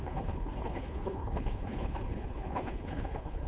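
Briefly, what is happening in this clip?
KiHa 147 diesel railcar heard from inside the cabin while under way: a steady rumble of engine and wheels, with scattered clicks of the wheels over rail joints.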